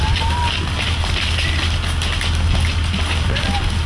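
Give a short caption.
Goats walking over dry, stony ground: scattered hoof steps and scrapes over a steady low hum.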